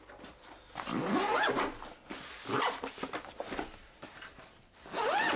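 Backpack zipper pulled open or shut about three times. Each quick pull gives a buzz that rises and then falls in pitch, with fabric handling between pulls.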